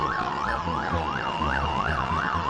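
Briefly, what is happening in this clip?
Convoy escort siren sounding a fast yelp.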